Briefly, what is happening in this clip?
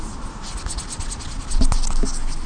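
Fingertips rubbing back and forth over the frosted matte glass back of an iPhone 11 Pro, in quick repeated strokes.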